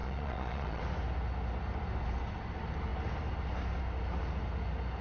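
Steady low rumble of a fishing boat's engine running, with a constant wash of noise over it.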